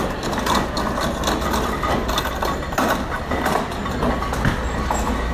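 Clatter at a seafood grill stall: scattered sharp clicks and knocks over a steady, noisy din, with one sharper knock about two and a half seconds in.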